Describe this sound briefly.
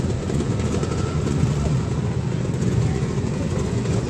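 A procession of many motorcycles, with a few cars among them, running at low speed in a steady mass of engine noise.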